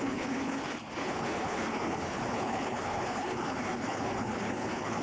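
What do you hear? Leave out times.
Birney single-truck electric tram running along street track, with a steady hum from its motors that shifts slightly in pitch as it goes.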